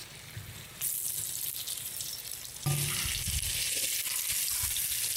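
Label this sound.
frying fish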